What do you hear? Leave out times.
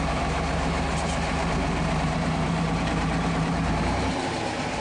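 Steyr 6x6 trial truck's diesel engine pulling under load at crawling speed.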